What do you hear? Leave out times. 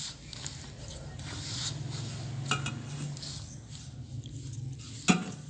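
Whole-wheat flour and soaked jaggery syrup being mixed by hand in a stainless steel bowl: the crumbly, wet dough rustles and squishes under the fingers, with a few sharp knocks against the steel bowl.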